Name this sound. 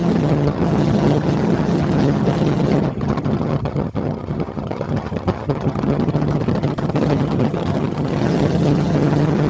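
wind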